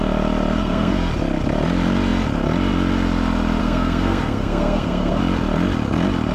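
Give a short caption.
A 2019 Yamaha YZ450FX's 450 cc single-cylinder four-stroke engine running under load as the dirt bike picks up speed, its pitch rising and falling repeatedly with throttle and gear changes.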